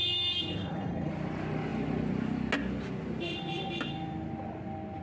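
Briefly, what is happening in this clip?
Vehicle horns sounding several times in long, steady blasts over street noise.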